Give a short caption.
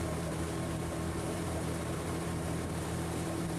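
Outboard motor of a coach's launch running steadily at cruising speed, its pitch shifting slightly a few times as the throttle changes.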